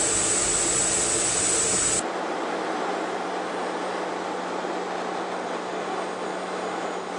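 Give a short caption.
Loud, steady jet engine and airflow noise inside an F/A-18 Hornet's cockpit.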